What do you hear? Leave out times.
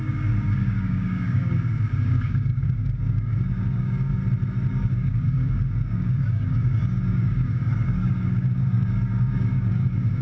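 Mazda MX-5 NB's 1.8-litre four-cylinder engine heard from inside the cabin, revs rising and falling repeatedly as the car is drifted on a wet track.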